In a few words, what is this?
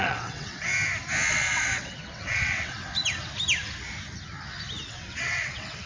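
crow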